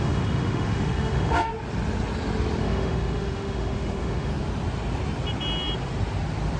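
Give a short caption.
Steady road traffic of cars, trucks and motorbikes passing on a multi-lane city boulevard.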